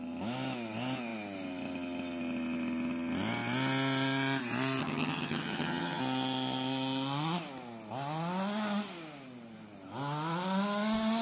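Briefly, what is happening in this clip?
Carson Gas Devil RC buggy's two-stroke petrol engine revving up and down over and over as it is driven, its pitch rising and falling with the throttle, with a few short steady stretches in between.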